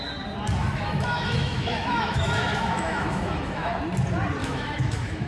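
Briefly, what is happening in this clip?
Volleyball being played in a gymnasium: repeated sharp ball hits and thuds echo through the hall, with players and spectators shouting in bursts.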